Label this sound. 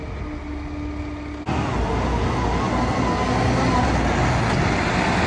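garbage truck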